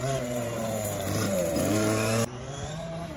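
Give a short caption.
Two-stroke petrol engine of a 1/5 scale FG Sportsline Mercedes CLK AMG RC touring car, revving up and down as it is driven, its pitch rising and falling.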